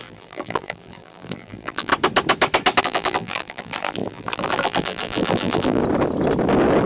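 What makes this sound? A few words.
hand tool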